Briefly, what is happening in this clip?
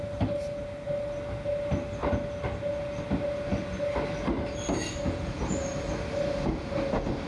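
A level-crossing alarm ringing steadily as a repeating single-pitched bell, while a Hakone Tozan Railway 1000-series electric train rolls slowly into the station, its wheels knocking over rail joints.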